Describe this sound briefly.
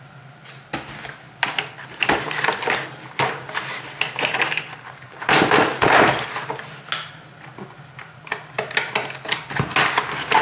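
Electric screwdriver driving screws into a vacuum cleaner's housing.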